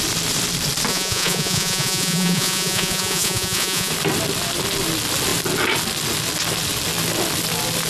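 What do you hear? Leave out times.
Big Chinese leek dumplings frying in oil and water on a large flat round griddle.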